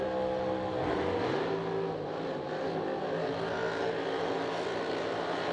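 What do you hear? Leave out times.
Drag race cars' engines revving up and held at high revs through burnouts, tyres spinning.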